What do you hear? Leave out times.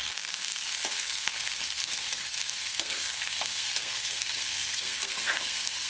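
A knife slicing cabbage on a plastic cutting board.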